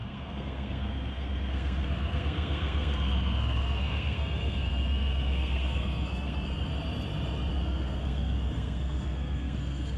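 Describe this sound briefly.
HO-scale model train, the Northern Pacific North Coast Limited behind EMD F-7 units, running on the layout track.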